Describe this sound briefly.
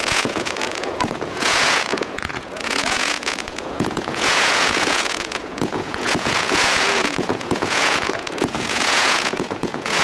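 Fireworks going off.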